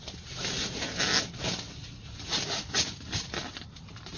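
Rolled-up air mattress and its nylon carry bag rustling and crinkling as the deflated mattress is stuffed into the bag, loudest about a second in and again about three seconds in.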